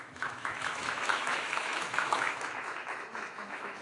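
Audience applauding, building quickly at the start and thinning out toward the end.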